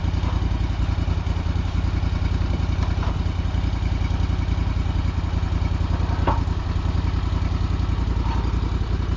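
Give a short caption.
Honda gasoline engine of a Big Red Special Edition portable band sawmill running steadily, with a few light knocks and clatter scattered through it.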